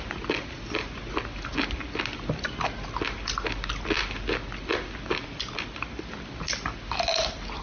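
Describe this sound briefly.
Close-miked chewing of seafood.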